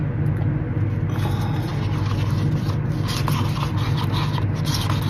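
Epoxy resin and mica powder being stirred in a paper cup: a stir stick scraping and rubbing against the cup's sides and bottom in quick, irregular strokes, starting about a second in after a couple of light clicks.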